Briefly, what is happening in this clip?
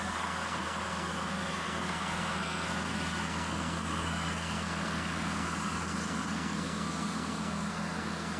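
Diesel engine of a hydraulic stringing machine (puller-tensioner for transmission-line conductor) running loud and steady.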